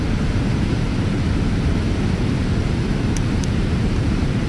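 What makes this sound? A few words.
dam spillway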